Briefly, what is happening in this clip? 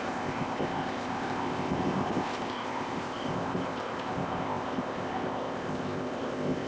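Wind buffeting the microphone over choppy sea and waves, with the steady hum of a motorboat's engine underneath.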